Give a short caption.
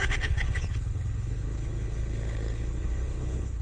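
Kawasaki Dominar 400's single-cylinder engine running at low speed, a steady low exhaust rumble.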